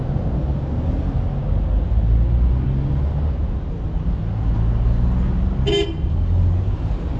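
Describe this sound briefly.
City street traffic: a steady low rumble of vehicle engines.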